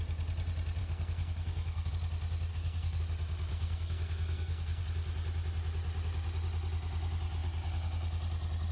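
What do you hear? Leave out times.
Honda CBR500R's parallel-twin engine idling steadily.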